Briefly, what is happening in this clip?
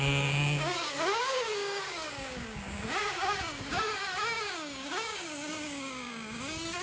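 The 3.3 two-stroke nitro engine of a Traxxas Nitro Sport RC truck runs loudly at steady high revs, with the rear wheel spinning, and drops and picks up again several times.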